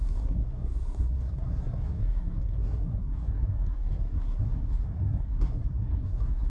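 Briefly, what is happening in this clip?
A 2011 Renault car driving, with a steady low rumble of engine and road noise.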